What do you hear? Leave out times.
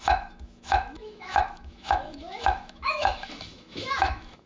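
Kitchen knife chopping on a cutting board.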